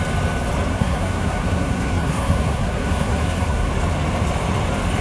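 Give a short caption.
Balkar combine harvester running steadily as it cuts ripe rice, its diesel engine humming under the clatter of the cutter bar, reel and threshing drum.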